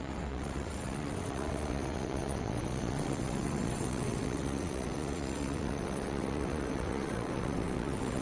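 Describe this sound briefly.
Diesel engines of heavy construction machinery, a wheel loader among them, running steadily with a loud low rumble.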